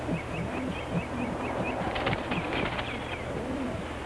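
A small bird calling: a quick run of short high chirps, several a second, over a string of low repeated notes, with a few faint clicks about two to three seconds in.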